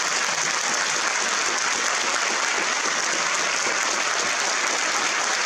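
Theatre audience applauding steadily, a dense and even clapping throughout.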